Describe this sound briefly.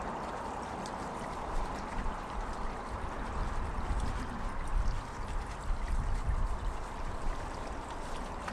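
Wet scrubbing of an alloy wheel coated in fallout remover with a small detailing brush, a steady wet hiss.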